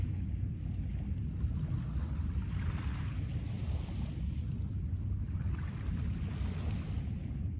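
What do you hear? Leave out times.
Steady low wind noise on the microphone.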